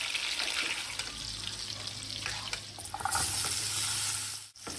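Beef steaks sizzling as they are laid into hot, bubbling fat in a frying pan. Partway through, cut vegetables (carrot, potato, green pepper, cauliflower) are tossed into a pan and sizzle as they are stirred with a spatula. The sound breaks off briefly about four seconds in.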